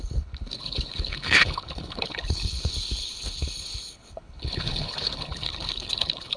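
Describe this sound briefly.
A scuba diver breathing through a regulator underwater.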